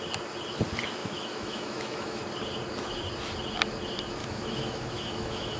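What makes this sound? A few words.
cricket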